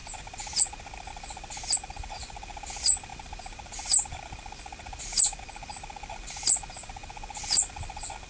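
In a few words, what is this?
flying squirrel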